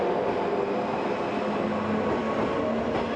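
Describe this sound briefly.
Yellow JR West electric train, Okayama depot set B16, pulling past the platform as it gathers speed.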